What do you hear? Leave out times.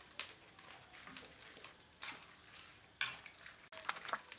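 Metal tongs clinking and scraping against a wok while sliced red peppers are tipped in and stirred in hot liquid. There are a few separate sharp clatters.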